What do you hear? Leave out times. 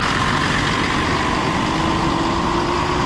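City buses' diesel engines running and driving past.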